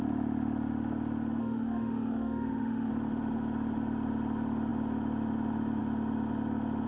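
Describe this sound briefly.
A vehicle's engine running under way.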